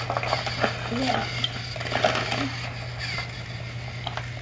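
Plastic toy pieces clicking and knocking as children handle Lego Duplo blocks and toy trains, with a few short children's murmurs in the first half over a steady low hum.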